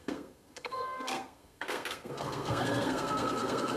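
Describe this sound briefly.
Electric sewing machine sewing a straight-stitch seam. After a few clicks.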